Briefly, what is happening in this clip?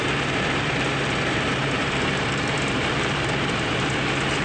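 Steady drone of a small aircraft's engine and propeller heard inside the cabin in flight: a constant low hum under loud, even rushing noise.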